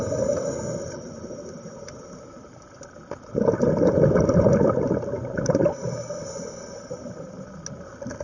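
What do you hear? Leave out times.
Scuba diver breathing through a regulator underwater.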